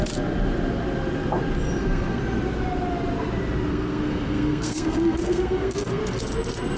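Subway train running, with a steady low rumble and an electric motor whine that rises in pitch midway. Loose metal coins clink against each other briefly at the start and in quick runs through the second half as the pile is handled.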